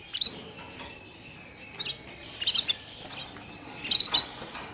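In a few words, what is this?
car horn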